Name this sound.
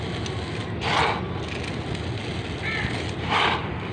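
charcoal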